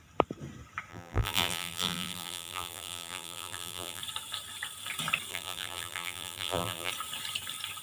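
Bread slices deep-frying in hot oil in a steel pan: a few clicks at first, then steady sizzling and crackling that starts about a second in.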